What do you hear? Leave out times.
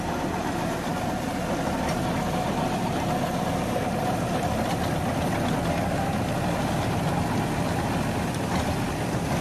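Deutz-Fahr Agrolux 80 tractor's diesel engine running steadily under load, driving a Shaktiman Tusker rotavator whose tines churn soil and chopped banana stalks.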